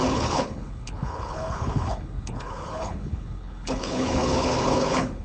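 Venturo 5,000-pound truck crane's hydraulic power unit running as the boom is operated: a steady mechanical whine with a rattle. It surges louder twice, briefly at the start and again about three and a half seconds in, with short clicks between.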